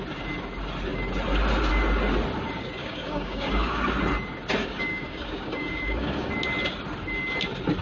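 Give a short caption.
A vehicle's back-up alarm beeping steadily on and off over heavy machinery noise at a garbage dump. After a short break the beeping has stopped, and garbage truck engines keep running with a low rumble.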